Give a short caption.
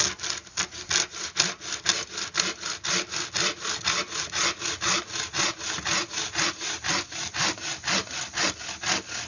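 Bow saw cutting into a resin-soaked fatwood stump in quick, steady back-and-forth strokes.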